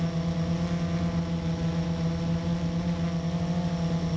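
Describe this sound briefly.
Blade 350QX quadcopter's brushless motors and propellers running loud and steady, heard close up from the camera mounted on the drone.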